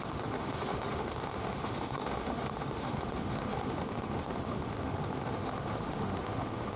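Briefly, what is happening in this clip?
Steady patter of rain, even and unbroken.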